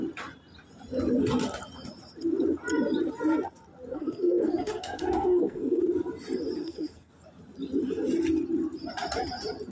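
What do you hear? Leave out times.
Domestic pigeons cooing over and over in low, rounded coos, with short high chirps from a small bird between them.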